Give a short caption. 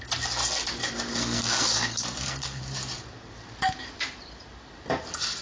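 Plastic cling wrap being stretched and pressed over a stainless steel mixing bowl, a run of crinkling and crackling, mixed with knocks and scrapes of the metal bowl being handled.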